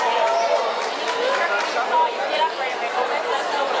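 Indistinct chatter of many overlapping voices in a gymnasium.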